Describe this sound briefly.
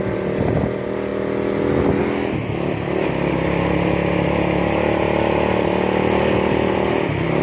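Motorcycle engine running as it rides along a road, its pitch shifting a few times with the throttle, with a few short knocks from bumps along the way.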